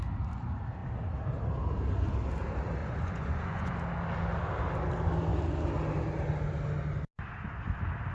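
A road vehicle passing: its engine and tyre noise swells over a few seconds, peaks about midway and fades, over a low rumble of wind on the microphone. The sound cuts out for an instant near the end.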